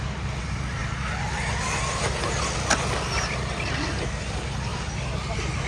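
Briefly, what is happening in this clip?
Electric RC off-road buggies racing on a dirt track: faint rising and falling motor whines over a steady low rumble.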